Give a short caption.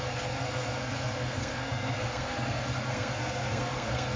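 Beef, bacon and vegetables sizzling steadily in an enamelled Dutch oven over a hot burner, with a steady low mechanical hum underneath and a few faint pops.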